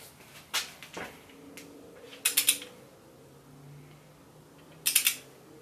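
Click-type torque wrench clicking as RB26 cylinder head nuts are torqued down on the second pass at 70 ft-lb. There are single sharp clicks near the start, then quick groups of about three clicks at about two and a half and five seconds in.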